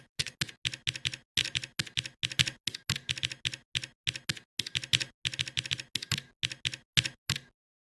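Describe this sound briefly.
Typing on a computer keyboard.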